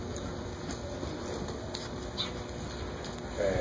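Horse walking on a lunge line over soft arena footing, with a few scattered sharp clicks, and a voice starting near the end.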